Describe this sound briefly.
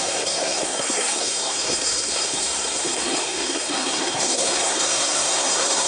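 Vacuum cleaner running steadily, its hose nozzle sucking dust and spider webs out of a radio cabinet.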